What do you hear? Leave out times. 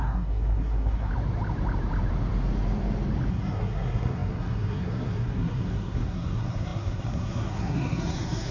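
Road traffic running steadily.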